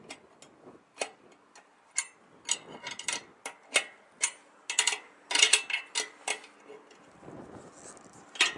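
A wrench tightening the bolts on a microwave dish antenna's pole mount: a string of irregular metallic clicks and ticks, then a softer rustling of handling over the last few seconds.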